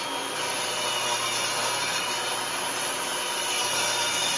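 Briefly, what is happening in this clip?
Table saw ripping a 2x6 board lengthwise: the motor runs steadily while the blade cuts through the wood, its whine wavering in pitch as the feed varies.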